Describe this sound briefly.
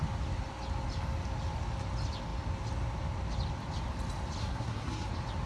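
Harbour-side ambience: a low rumble under a steady mechanical hum, with scattered faint high ticks.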